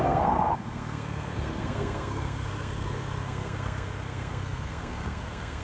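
A rising whine cuts off suddenly less than a second in. Then a steady low rumble of mountain-bike tyres rolling fast on tarmac, with wind rushing over the microphone, during a downhill wheelie.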